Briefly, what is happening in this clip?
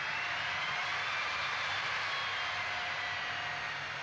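Airbus Beluga A300-600ST's turbofan jet engines running.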